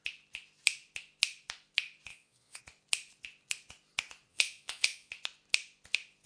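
A person's fingers snapping over and over, about three sharp snaps a second, with small uneven gaps between them.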